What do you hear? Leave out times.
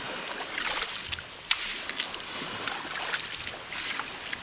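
Shovel digging wet sand out of a water-filled trench: repeated scrapes and splashy scoops of sand and water.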